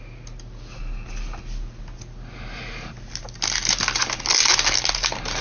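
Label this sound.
card pack wrapper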